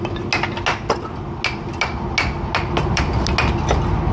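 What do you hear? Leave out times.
Bricklayer's hammer striking a red clay brick held in the hand, chipping it to shape.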